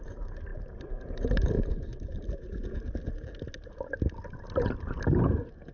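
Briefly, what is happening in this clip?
Muffled water noise picked up by an underwater camera on a snorkelling diver: sloshing and gurgling, with scattered knocks and thuds.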